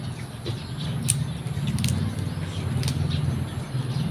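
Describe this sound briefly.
Low, steady background rumble with a few faint, sharp clicks scattered through it.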